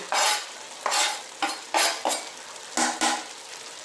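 Chopped parsley and garlic being scraped off a wooden cutting board into a cast-iron kazan, about seven quick scrapes. Between them the stew sizzles steadily in the pot.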